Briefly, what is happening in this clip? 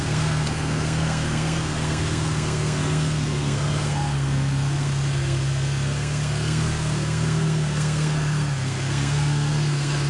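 Can-Am Commander side-by-side's engine running steadily under load, its pitch wavering gently as the machine pushes through deep muddy water.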